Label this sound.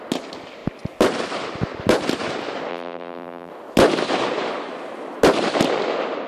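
fireworks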